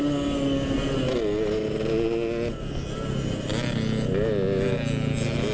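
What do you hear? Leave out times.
Yamaha RX-King's single-cylinder two-stroke engine under way, revving up in a string of short climbs in pitch, each breaking off and starting again lower as the rider accelerates and shifts gears.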